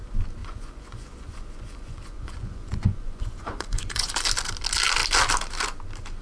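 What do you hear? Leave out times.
Trading-card pack wrapper being torn open and crinkled by hand, in two bouts of ripping and crackling.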